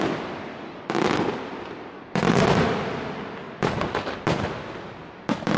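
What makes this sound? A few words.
fireworks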